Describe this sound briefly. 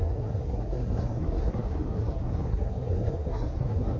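Steady wind noise on the microphone of a camera riding on a moving motorcycle, over a low, even rumble from the bike and road.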